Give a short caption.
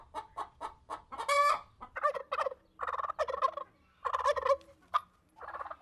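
A run of animal calls.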